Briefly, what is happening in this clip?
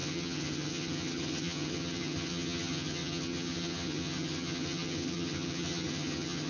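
Crab pieces sizzling steadily in a stainless steel wok over a gas stove, with a constant low rumble beneath.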